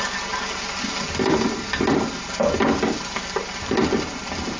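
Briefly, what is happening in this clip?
Beaten egg frying with broccoli in a frying pan, sizzling. Cooking chopsticks stir the food and knock and scrape irregularly against the pan.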